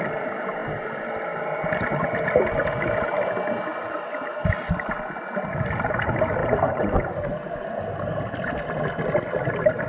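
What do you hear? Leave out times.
Scuba divers' regulator breathing heard underwater.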